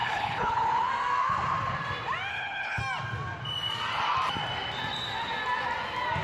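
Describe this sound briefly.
Indoor volleyball rally on a gym court: players and spectators shouting, a few sharp squeaks of sneakers on the floor, and the ball being struck.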